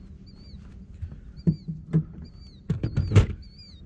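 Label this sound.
bird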